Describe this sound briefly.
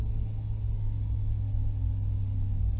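Suzuki Every kei van heard from inside the cabin: a steady low engine and road drone.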